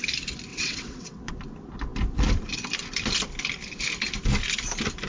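A bunch of keys jangling and clinking at a door lock, with a couple of dull knocks in the middle.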